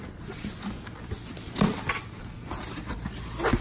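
Cardboard shipping box being opened by hand, its flaps pulled back with faint scuffs and rustles, and a single sharp knock a little under two seconds in.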